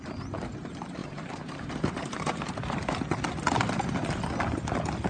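Horse hooves clopping on stony dirt ground, getting louder from about two seconds in as a horse passes close by.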